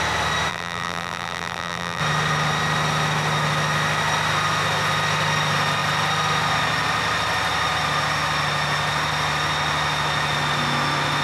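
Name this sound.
motorcycle engine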